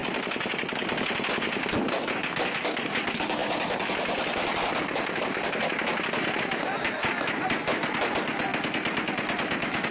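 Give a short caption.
Many guns firing into the air at once: rapid automatic bursts and single shots overlapping in an unbroken volley.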